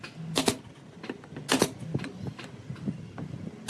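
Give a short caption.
Handheld DCA electric nail gun firing brads into a pine brace strip, a series of sharp shots, several in quick pairs.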